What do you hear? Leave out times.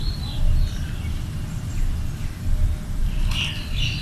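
Birds singing.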